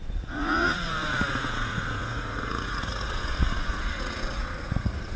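A faint engine comes in about half a second in, its pitch falling slowly and then settling to a steady run, like a vehicle slowing down. A couple of sharp knocks come near the end.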